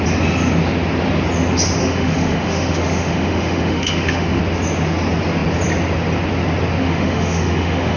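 Eggs being cracked on the rim of a ceramic ramekin and tipped into a glass bowl, with a few sharp shell taps, the loudest about halfway through. Under them runs a steady hiss with a low hum, and faint high chirps repeat throughout.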